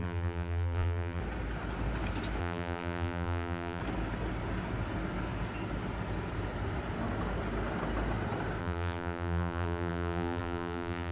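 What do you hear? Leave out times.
Heavy diesel earthmoving machinery running steadily: a continuous low engine drone, with a few faint clicks and clanks.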